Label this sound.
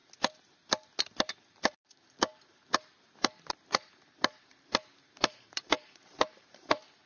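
saw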